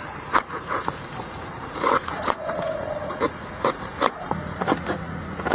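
Large kitchen knife chopping fresh ginger on a wooden cutting board: about ten sharp, irregularly spaced knocks of the blade striking the board.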